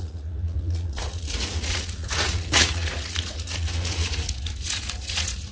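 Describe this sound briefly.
Plastic stretch-film wrapping being peeled off a mirror and crumpled, crinkling and tearing in irregular crackles.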